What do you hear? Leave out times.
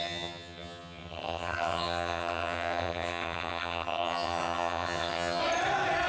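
A basketball bouncing on a wooden court, with people talking and calling out through most of it, all echoing in a large sports hall.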